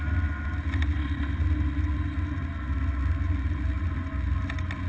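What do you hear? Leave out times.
Golf cart riding along a paved road, picked up by a camera mounted on the cart: a loud, steady low rumble of running and road noise.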